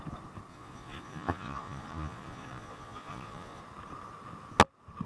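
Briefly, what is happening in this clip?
Wind buffeting the microphone over surf washing across sea rocks, with irregular knocks and thumps from handling.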